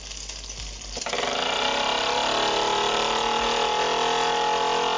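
Microcosm M88 miniature brass steam engine starting under its own steam after its flywheel is spun by hand, a rapid mechanical beat that climbs in pitch for a couple of seconds as it speeds up, then holds at high revs. The boiler pressure is now high enough to keep it running.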